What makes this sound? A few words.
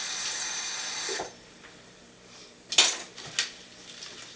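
water tap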